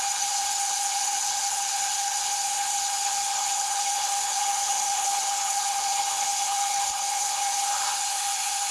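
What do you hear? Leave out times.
Metal lathe running under power feed, turning mild steel at a 1.5 mm depth of cut: a steady machine whine with the sound of the cut, holding even, with the cut going through without trouble.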